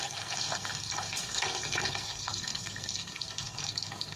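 Hot cooking oil sizzling and crackling steadily as fried chicken pieces are lifted out of the wok, with two sharp clacks of the metal slotted spatula, one about one and a half seconds in and one near the end.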